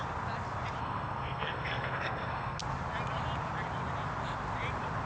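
Outdoor field ambience: a steady haze with faint distant voices and short calls, and one sharp click about halfway through.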